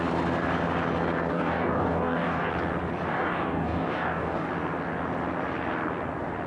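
Steady low hum with a few held low tones under a hiss, slowly fading out.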